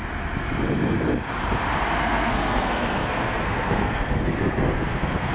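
Road traffic going past on a dual carriageway: cars and vans driving by with tyre noise, and wind buffeting the microphone as a low rumble.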